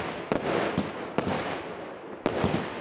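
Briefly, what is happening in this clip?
Fireworks going off in quick succession.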